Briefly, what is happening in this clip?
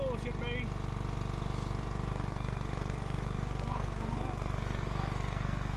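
A boat motor idling with a steady, even low drone throughout.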